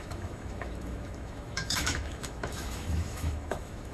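Lemon juice being squeezed by hand into a pan of simmering egg and onion curry, with faint drips and a brief sharp clatter about two seconds in.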